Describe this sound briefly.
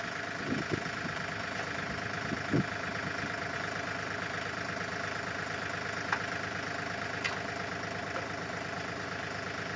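Engine idling steadily.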